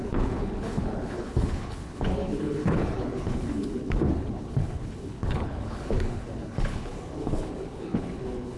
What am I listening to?
Soundscapes > Indoors
Steps on the Stairs - Biennale Exhibition Venice 2025
The sound of steps on the stairs. Sound recorded while visiting Biennale Exhibition in Venice in 2025 Audio Recorder: Zoom H1essential